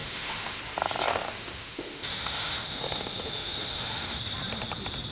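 Night insects trilling steadily at a high pitch, the tone dipping slightly about two seconds in, with a short rattling call about a second in.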